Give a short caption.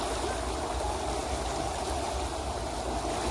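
River water rushing over a shallow, rippled riffle: a steady, unbroken rush of flowing water.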